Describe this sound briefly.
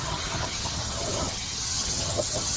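Compressed-air gravity-feed spray gun spraying primer.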